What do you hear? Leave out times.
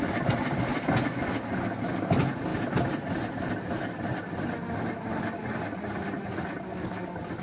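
1926 Rumely M winch tractor's engine running just after starting, with a rapid, even clatter of firing strokes.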